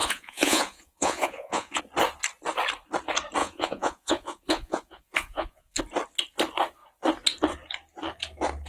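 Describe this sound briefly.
Close-miked chewing and mouth sounds of two people eating rice and curry by hand.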